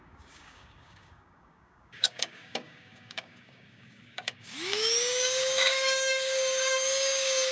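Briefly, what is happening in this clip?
Table saw starting up.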